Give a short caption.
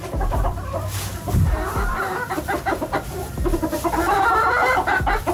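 Gamefowl chickens in a pen.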